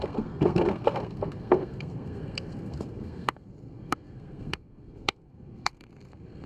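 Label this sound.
hammer on rock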